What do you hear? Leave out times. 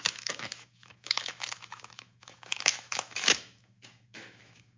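The foil wrapper of a trading-card pack being torn open and crinkled by hand.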